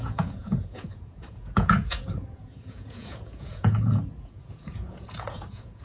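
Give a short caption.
Close-up eating sounds: chewing with scattered sharp clicks.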